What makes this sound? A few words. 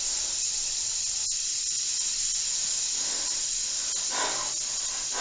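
gas hiss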